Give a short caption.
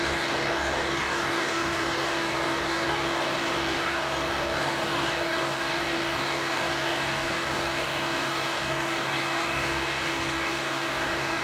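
Kioti CS2210 compact tractor's 22 hp three-cylinder diesel running steadily while it drives a 48-inch rear snowblower through snow.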